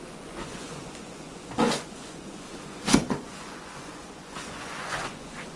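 Boots stepping through deep snow: a few muffled crunches and thuds, one right at the start, one about two seconds in and one about three seconds in, over a steady hiss.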